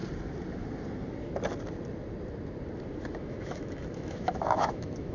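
Steady rush of sea surf on the rocks, with a few light clicks and knocks as a hand rummages through a plastic cooler box, a small cluster of them near the end.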